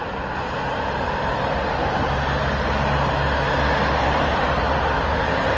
Thats just a quiet night on the bicycle bridge surpassing Åboulevard.
Region Hovedstaden, Danmark, European Union